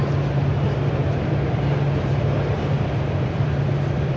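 Steady background noise of a busy exhibition hall: a constant low hum under an even rush of noise, with no distinct knocks or voices standing out.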